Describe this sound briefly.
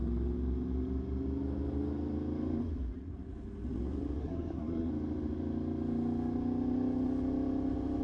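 Yamaha R1 inline-four sportbike engine accelerating, its pitch climbing through one gear.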